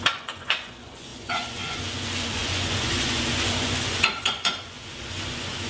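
Forbidden rice and farro sizzling in duck fat in a hot cast iron skillet while a metal spoon stirs them. A few sharp clinks of the spoon against the pan come near the start and again about two-thirds of the way through.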